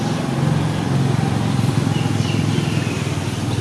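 Steady low outdoor rumble, like distant traffic, with faint high chirps over it.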